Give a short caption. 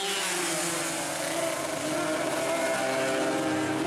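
Several Suzuki Sport 120 two-stroke racing motorcycles running hard, a mix of high engine notes rising and falling in pitch as the bikes rev and pass.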